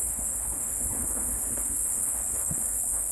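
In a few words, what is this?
katydid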